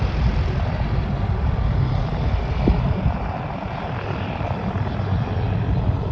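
De Havilland Canada DHC-3 Otter floatplane's engine and propeller running steadily as it moves across the water on its floats, heard as a low rumble.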